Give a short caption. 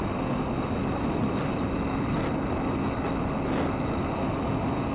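Steady rush of wind and the whine of a small electric motor and propeller, heard from a camcorder riding on a flying RC foam airplane.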